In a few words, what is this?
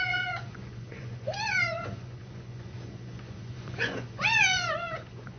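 cat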